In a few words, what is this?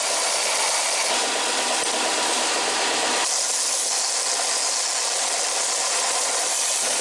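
belt sander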